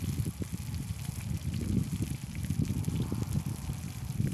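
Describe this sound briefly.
Wind buffeting the microphone.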